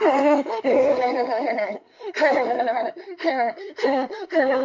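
A person laughing in quick, high-pitched bursts, with a short break about two seconds in.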